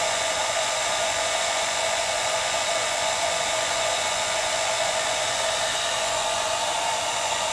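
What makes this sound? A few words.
hair dryer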